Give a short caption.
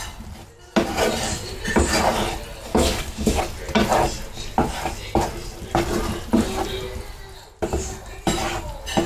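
Wooden spatula stirring cubed squash in a frying pan, knocking and scraping against the pan many times over the sizzle of the simmering sauce.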